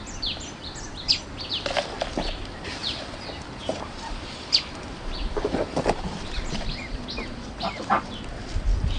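Chickens clucking, mixed with many short, high chirps scattered throughout.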